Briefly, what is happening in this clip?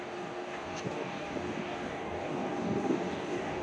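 Outdoor ambience with a low steady drone holding several tones.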